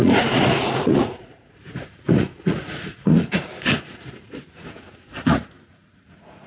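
Footsteps crunching and scuffing over a floor strewn with fallen plaster and debris. A rough scraping stretch comes first, then a run of separate heavy steps about a third to half a second apart, which stop about five seconds in.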